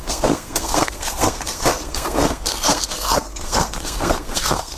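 Shaved ice crunching in quick, evenly repeated strokes, about three a second.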